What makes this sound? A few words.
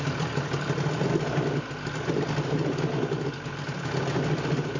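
outboard motor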